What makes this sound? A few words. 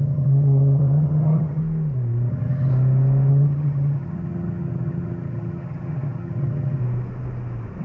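car engine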